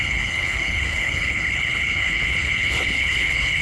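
Night insect chorus, crickets trilling steadily at two high pitches without a break, with a few faint ticks.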